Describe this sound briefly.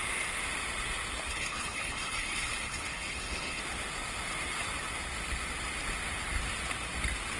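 Wind rumbling on the microphone and small waves lapping against an inflatable boat's hull.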